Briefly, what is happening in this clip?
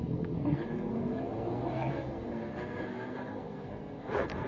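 Yamaha R1 inline-four engine running at low speed on an overheating bike.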